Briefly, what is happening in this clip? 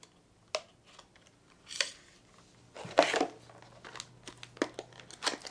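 Clear plastic blister packaging being handled and pulled open: crinkling and tearing plastic.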